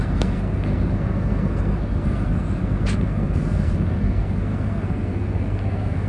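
Steady low drone of a car's engine and cabin, heard from inside the vehicle as it idles or creeps along, with a faint click or two.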